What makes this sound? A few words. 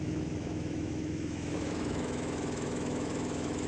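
outboard motor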